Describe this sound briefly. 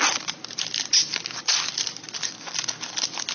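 Foil wrapper of a 2012 Bowman baseball card pack being torn open and crinkled by hand.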